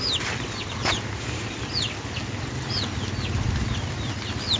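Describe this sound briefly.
Birds chirping.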